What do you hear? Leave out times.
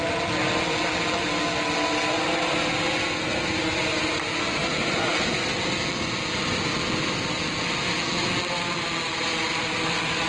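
Large octocopter's eight electric motors and propellers whirring in flight: a steady hum of several wavering tones over the rush of the propeller wash.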